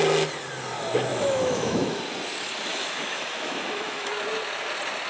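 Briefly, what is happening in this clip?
Turbocharged International Harvester farm tractor diesel running flat out under full load as it drags a pulling sled, a loud steady drone.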